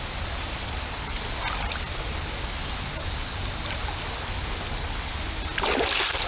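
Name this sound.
water splashing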